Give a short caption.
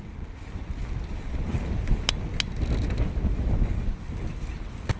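Wind buffeting a bicycle-mounted camera's microphone while riding, with a low rumble of tyres on asphalt.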